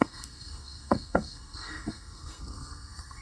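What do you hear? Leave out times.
Crows cawing again and again over a steady chirring of crickets, with a few sharp clicks of utensils against clay pots and bowls.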